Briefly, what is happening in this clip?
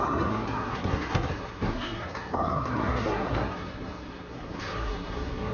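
Bowling alley noise: a low rumble of balls rolling down the lanes, with many scattered knocks and clatters of balls and pins.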